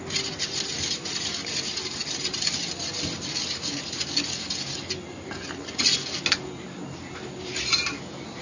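A spoon stirring and scraping flour-and-sugar batter in a bowl, with a few sharper clinks of the spoon against the bowl later on.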